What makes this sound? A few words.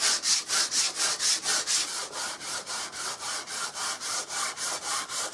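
rasp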